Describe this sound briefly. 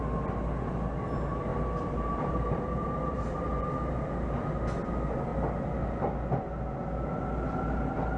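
Onboard sound of a local train pulling away from a station and accelerating: a steady running rumble.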